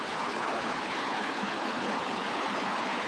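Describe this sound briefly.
Small waterfall cascading over boulders into a rock pool: a steady rush of falling water.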